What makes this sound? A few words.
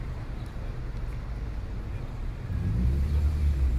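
outdoor ambience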